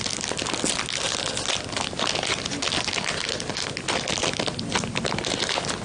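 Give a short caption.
Foil wrapper of a Yu-Gi-Oh booster pack being torn open and crinkled by hand.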